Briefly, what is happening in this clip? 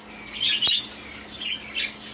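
Young budgerigar chick squawking: repeated short, harsh calls in small bunches, a sign of its protest at being held in the hand.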